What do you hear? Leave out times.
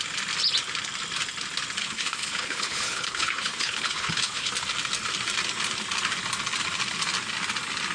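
Model railway trains running along the track: a steady rolling rattle of small wheels on rail.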